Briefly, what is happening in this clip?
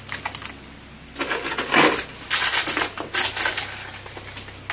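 Plastic packaging bags crinkling and rustling as they are handled and opened, with irregular small ticks and taps.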